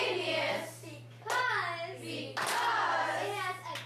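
Many children's voices talking over one another in a classroom, none clear enough to follow. Two sharp, loud sounds cut in at about a second and a half and just under three seconds, over a steady low hum.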